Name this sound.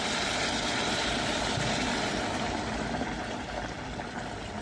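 pouring water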